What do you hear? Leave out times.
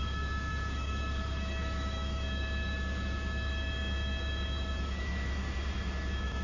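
Helicopter cabin noise.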